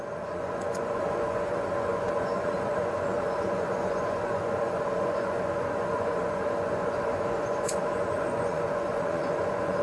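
CS Unitec hydraulic magnetic drill's hydraulic motor running unloaded, a steady whine that holds one pitch. A single sharp click about seven and a half seconds in.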